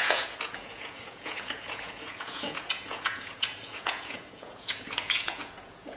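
Close-up mouth sounds of a man eating rice with chopsticks from a stainless-steel bowl: chewing and biting, with many short clicks of the chopsticks against the bowl.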